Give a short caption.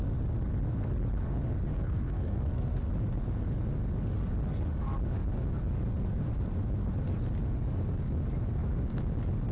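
Boeing 737-800's CFM56-7B turbofan engines at high power, heard from inside the cabin over the wing during the takeoff roll: a loud, steady rumble with a heavy low end.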